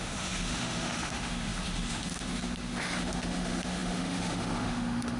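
BMW saloon's engine running with a steady low hum as the car pulls away, over crackling wind and handling noise on the microphone, with scattered clicks.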